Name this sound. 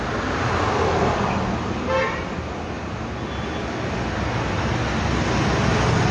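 road traffic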